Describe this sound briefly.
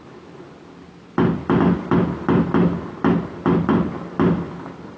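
Fireworks going off outside, heard muffled through a closed window.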